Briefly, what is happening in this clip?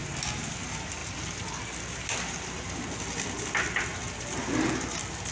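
Mixed vegetables and green chilli paste frying in oil in a pan on a gas stove, a steady low sizzle. A spoon and spatula stir the pan, with a few sharp clinks against its side.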